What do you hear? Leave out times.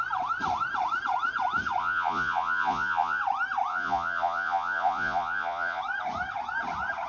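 Emergency vehicle sirens in a fast, repeating yelp.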